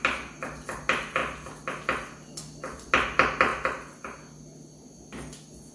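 Kitchen knife mincing garlic on a wooden cutting board: quick chopping knocks, about three to four a second, that stop about four seconds in, with one more tap a second later.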